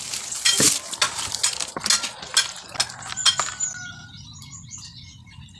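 A raw pig's head being handled in a plastic basin: irregular clicks and knocks, one deeper thud about half a second in. They stop about three and a half seconds in, leaving a faint low hum.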